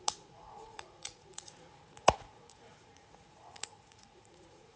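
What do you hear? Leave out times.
Scattered sharp clicks and taps in a small room.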